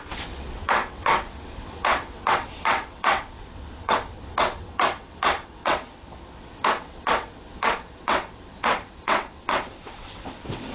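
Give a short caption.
Tok sen hammer massage.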